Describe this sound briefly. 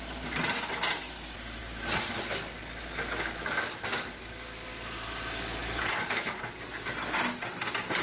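Hitachi excavator's diesel engine running while its bucket digs at an uprooted oil palm stump and its roots, with many irregular knocks and cracks of wood and steel.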